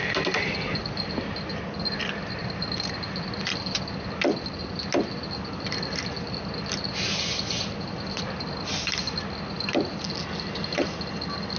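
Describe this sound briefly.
Fishing tackle being handled while a hook is baited with squid: scattered sharp clicks and knocks over a steady hiss.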